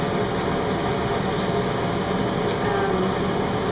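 Steady background noise, an even hum and hiss like a running fan, with one faint click a little under three seconds in.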